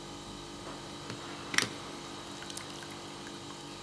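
Brewed green tea trickling steadily out of a lidded porcelain tasting cup through the gap under its lid into the tasting bowl, with a single light click a little under two seconds in.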